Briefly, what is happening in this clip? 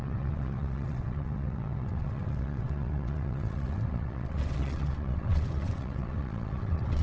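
2015 Ram 3500's 6.7-litre Cummins turbo-diesel inline-six pulling steadily at cruising speed, heard from inside the cab as a low, even drone.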